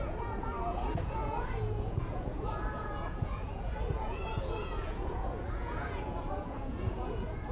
Poznan, Piatkowo, Sobieskiego housing complex - kindergarten
kids going crazy on a kindergarten playground. (roland r-07)